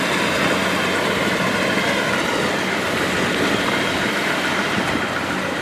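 Rice-harvesting machinery running steadily: the engine of a Kubota combine harvester together with a small tractor's engine, a constant low hum under a dense mechanical noise.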